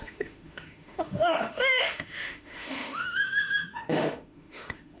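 A person laughing in short, wheezy, breathy bursts. There is a high squeal of a laugh near the middle and a quick burst of breath about four seconds in.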